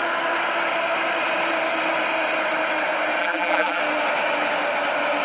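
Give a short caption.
Airbus A380's jet engines running at taxi power: a steady rushing hiss with a whine that slowly falls in pitch.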